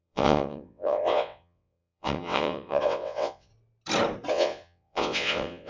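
Washed ceramic dishes and metal utensils clinking and clattering as they are set into a dish rack, in about five short bursts with brief pauses between.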